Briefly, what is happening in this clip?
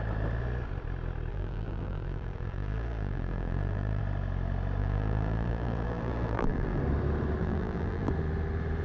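BMW S1000RR inline-four engine running at low revs as the motorcycle pulls away slowly, its note stepping in pitch a few times.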